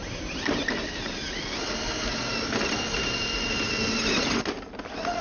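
Brushless motor and geared drivetrain of an RC scale crawler whining steadily as the truck works over rocks, with a couple of sharp clicks about half a second in. The whine stops shortly before the end.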